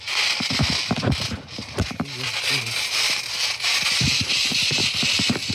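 Backyard trampoline under people shifting and stepping on it: irregular thumps from the mat with rattling from the frame and springs, over a steady hiss.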